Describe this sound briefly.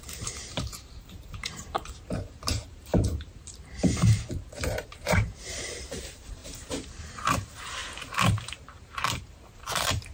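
Small fish knife cutting a bream fillet on a wooden bench top.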